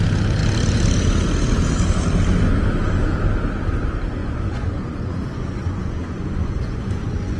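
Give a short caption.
Road traffic.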